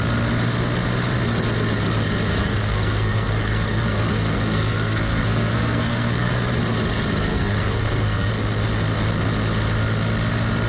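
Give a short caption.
Quarter midget's single-cylinder four-stroke Briggs & Stratton Animal racing engine running hard at high revs, heard onboard, its pitch dipping slightly a few times through the turns.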